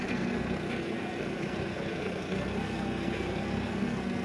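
Steady mechanical drone of machinery running, its deepest rumble dropping away near the end.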